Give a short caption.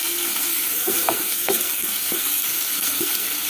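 Sliced onions and ginger-garlic paste sizzling in hot oil in a kadhai, frying steadily. A few sharp clicks and knocks of stirring against the pan.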